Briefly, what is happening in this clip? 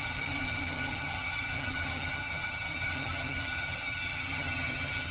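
Diesel engines of two tugboats running in a steady drone with a high whine over it.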